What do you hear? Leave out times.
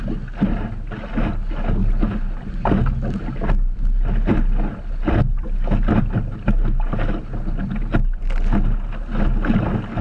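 Fibreglass Optimist dinghy hull pounding through choppy water: waves slap and splash against the hull in quick, irregular knocks over a steady low rumble of wind.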